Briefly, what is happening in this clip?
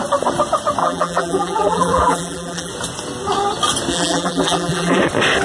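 Hens clucking in short, quick series of soft notes while they peck at a dog's food.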